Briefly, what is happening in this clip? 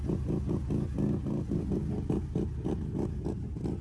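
ATV engine revving hard under load while its tyres spin and churn through deep mud, a rapid rhythmic pulsing with splattering.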